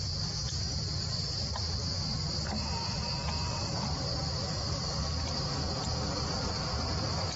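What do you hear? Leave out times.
Steady, high-pitched chorus of insects chirring without a break, with a few short sharp clicks scattered through it.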